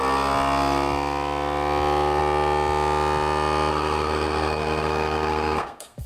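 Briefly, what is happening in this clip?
FoodSaver GameSaver Outdoorsman vacuum sealer's pump motor running with a steady whine as it sucks the air out of the bag.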